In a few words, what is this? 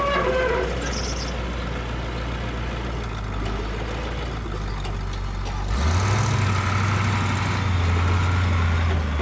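truck engine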